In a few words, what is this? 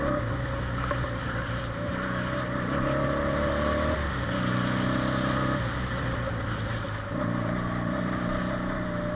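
quad bike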